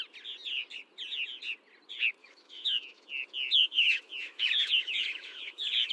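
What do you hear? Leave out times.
Barn swallows twittering.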